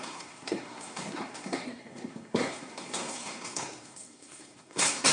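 White metal baby gate rattling and clanking as a dog pushes against it and through it, with irregular metallic clicks and a louder clatter near the end.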